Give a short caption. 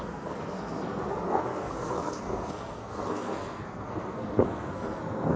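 Low, continuous jet rumble of a formation of military jets flying past overhead, slowly growing louder.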